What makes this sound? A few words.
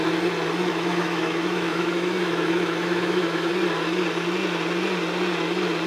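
blender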